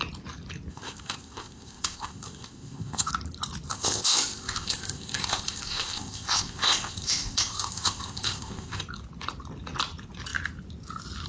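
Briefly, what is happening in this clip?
Close-up eating sounds: a person chewing, biting and gnawing meat off boiled beef neck bones and ribs, with many small wet clicks and crunches.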